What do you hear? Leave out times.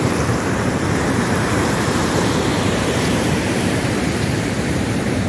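Steady rush of ocean surf mixed with wind buffeting the microphone, a low rumbling noise that holds level throughout.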